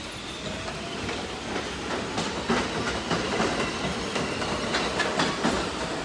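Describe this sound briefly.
R46 subway train pulling out.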